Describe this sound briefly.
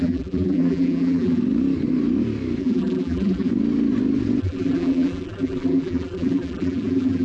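Yamaha Ténéré 700's parallel-twin engine running under the rider over a rocky track, the revs rising and falling with the throttle.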